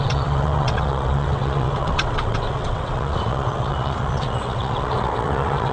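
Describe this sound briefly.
Steady low outdoor rumble with a constant hiss.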